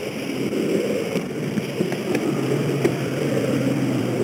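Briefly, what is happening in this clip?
H0-scale model train running, heard close up from a camera riding on it: a steady mechanical rumble of the motor, gearing and wheels on the track, with a few sharp clicks.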